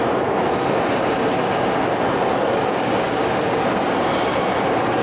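Hydraulic system of a 60 MN open die forging press running, a loud, steady mechanical noise with no separate knocks or strokes.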